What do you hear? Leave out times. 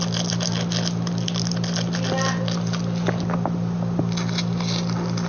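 Cellophane wrapping of a puzzle package crinkling as it is handled and snipped open with scissors, many small crackles and rustles over a steady low hum.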